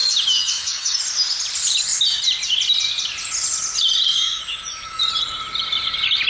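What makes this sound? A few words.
bird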